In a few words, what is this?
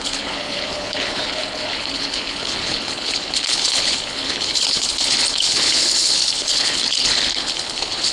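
bicycle tyres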